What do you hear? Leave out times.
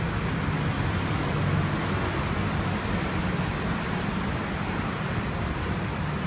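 Steady street ambience: a low hum of passing traffic with an even background rush, no distinct events.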